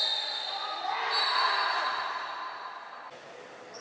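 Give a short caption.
Basketball game in an indoor sports hall: the ball bouncing on the court, with players' and spectators' voices.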